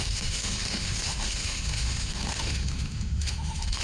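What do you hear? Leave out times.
Dry leaf litter and brush crackling and rustling, with many scattered sharp little snaps and crinkles at an irregular pace.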